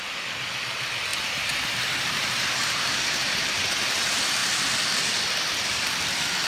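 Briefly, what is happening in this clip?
Model freight train's wheels rolling on the rails as it passes close by.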